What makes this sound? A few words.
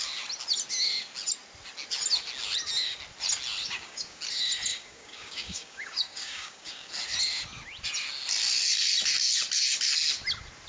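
bird flock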